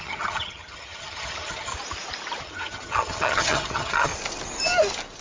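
A dog whimpering, with a few short whines between about three and a half and five seconds in, over a faint steady hiss.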